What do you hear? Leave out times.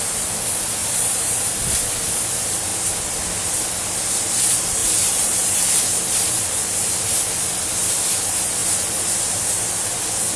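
Loud, steady industrial shop noise from steel-fabrication machinery: a continuous hissing roar over a low electrical hum.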